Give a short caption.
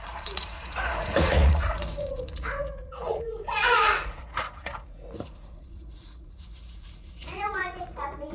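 Dried basil salt being scraped off a metal baking sheet and poured through a plastic funnel into a glass jar.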